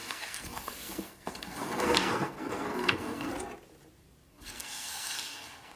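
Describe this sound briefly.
Unboxing handling sounds: a cardboard box being opened and pulled apart, a paper instruction sheet crinkling, and scattered knocks and clicks as the plastic toy claw machine and box are set down on a wooden table.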